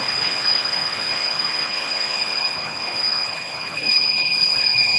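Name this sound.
UPS alarm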